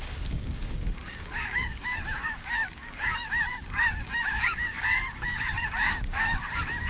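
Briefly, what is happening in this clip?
A large flock of snow geese calling overhead, many high yelping calls overlapping in a constant chatter over a low wind rumble.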